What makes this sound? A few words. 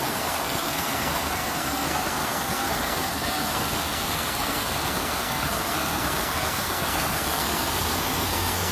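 stream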